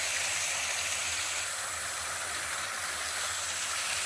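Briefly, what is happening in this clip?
Creek water running into a small pool: a steady, even hiss.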